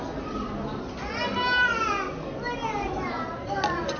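Dining-room chatter of many voices, with one high-pitched voice calling out, its pitch rising and falling, about a second in. A short sharp click comes near the end.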